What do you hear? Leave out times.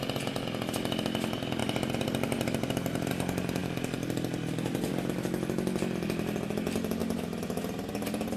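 Small petrol engine of a handheld garden power tool running continuously.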